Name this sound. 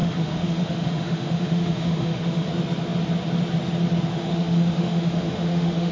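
CNC router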